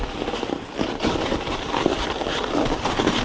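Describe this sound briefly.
Mountain bike tyres rolling over a snow-packed trail, crunching and crackling in a dense, continuous run of small clicks.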